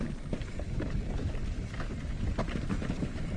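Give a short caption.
Mountain bike rolling fast downhill on a rocky, leaf-covered trail: steady wind rumble on the handlebar-mounted camera, tyre noise and short rattles of the bike.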